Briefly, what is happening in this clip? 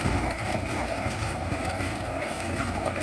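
Tractor's diesel engine running steadily under load, driving a rotavator that churns through dry soil.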